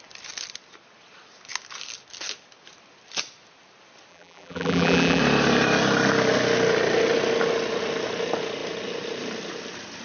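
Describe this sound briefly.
Papery birch bark torn from a trunk by gloved hands, crackling and snapping in short bursts.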